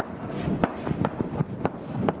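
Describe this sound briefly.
Chalk writing on a blackboard: a steady run of quick taps and scratches as words are written out by hand.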